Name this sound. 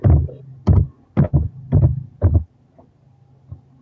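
knock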